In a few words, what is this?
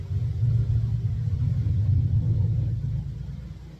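rumble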